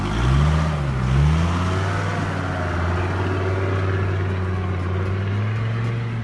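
Off-road 4x4's engine revving up twice in quick succession about half a second in, then running steadily with a slight rise in pitch near the end.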